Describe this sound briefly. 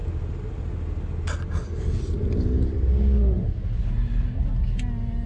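Off-road vehicle's engine running low and steady, heard from inside the cab as it crawls over a rutted dirt trail.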